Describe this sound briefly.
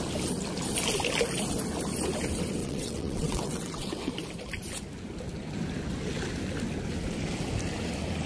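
Steady rush of river water flowing down a concrete weir.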